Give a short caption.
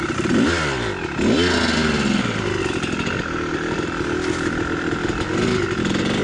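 2001 Kawasaki KX250 two-stroke dirt bike engine running under riding load, its pitch rising and falling as the throttle is worked.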